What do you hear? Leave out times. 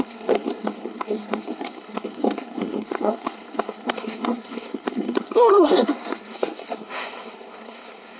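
Running footsteps slapping on asphalt, with the handheld phone jostling and knocking in an irregular stream of thuds and clicks.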